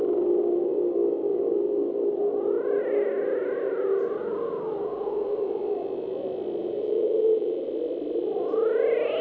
corridors, mladinska - radio dwarf
after more then a minute of this interesting sound curves speaker explained this was radio dwarf